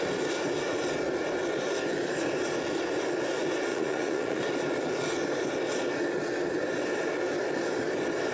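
A steady mechanical drone with a constant hum, unchanging throughout.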